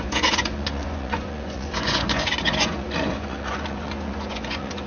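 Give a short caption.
Plastic fuel pump module scraping and rubbing against the rim of the fuel tank opening as it is worked out of the tank.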